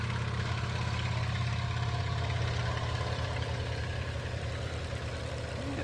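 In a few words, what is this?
aircraft engine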